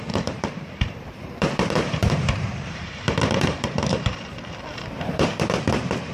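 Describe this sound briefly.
Fireworks display: aerial shells bursting in rapid clusters of sharp bangs.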